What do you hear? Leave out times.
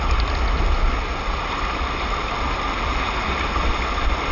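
River water rushing over shallow riffles around a moving canoe, a steady wash of sound with a low rumble underneath. A few light knocks stand out here and there.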